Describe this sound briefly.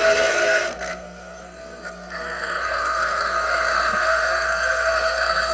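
Bench grinder running while the tip of a carbide-tipped (vídia) masonry drill bit is ground against its wheel to sharpen it, a steady grinding hiss over the motor's hum.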